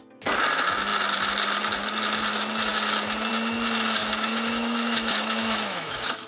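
Electric mixer grinder (mixie) grinding fried red chillies in its steel jar. The motor whirs up about half a second in, runs steadily for several seconds, then spins down and stops near the end. This is one burst of a pulsed grind, run in short spells so the chutney stays coarse.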